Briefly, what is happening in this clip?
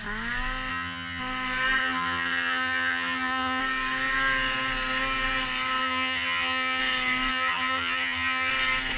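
Polaris Pro-RMK 800 snowmobile's two-stroke twin engine being ridden.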